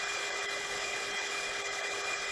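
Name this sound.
heat gun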